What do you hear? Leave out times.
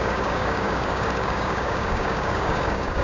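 Truck engine of a crane lorry idling steadily.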